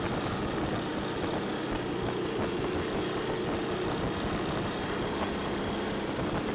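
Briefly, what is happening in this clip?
Three-wheeled ATV engine running steadily while being ridden, loud and close, with rumbling noise from the ride on the microphone.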